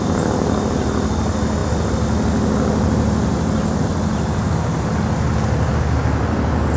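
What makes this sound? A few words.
engine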